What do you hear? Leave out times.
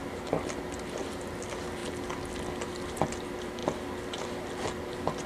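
Four-week-old Pekingese puppies squirming on a blanket while a hand rubs their bellies: quiet rustling with many small scattered clicks, over a faint steady hum.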